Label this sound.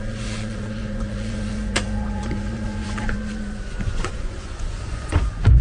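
heater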